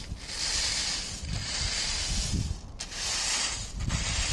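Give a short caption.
In-shell hazelnuts rattling and hissing as a wooden rake is dragged through a thick layer of them on a tarpaulin, turning them over to dry. About five long strokes, each with a short pause between.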